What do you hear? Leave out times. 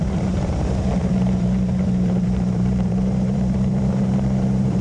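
Yamaha MT-09 Tracer's three-cylinder engine with an Akrapovic titanium exhaust, running under way at a mostly steady note that shifts a few times.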